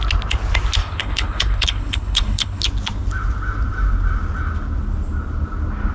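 Squirrel alarm call from the trees: a run of sharp chips, about five a second, for the first three seconds, then a fainter rapid trill.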